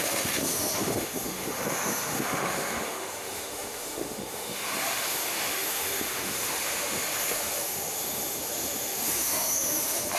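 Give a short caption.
Align T-Rex 500 EFL Pro radio-controlled electric helicopter flying: a steady whine from motor and rotor whose pitch glides up and down as it manoeuvres.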